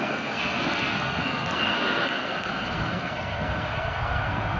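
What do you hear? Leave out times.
Boeing KC-135R Stratotanker's four turbofan jet engines during a touch-and-go. A high whine falls in pitch as the jet comes in to land. Later it rises again and the sound grows louder as power comes up for the takeoff roll, all over a low jet rumble.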